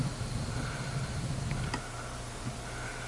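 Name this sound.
handling noise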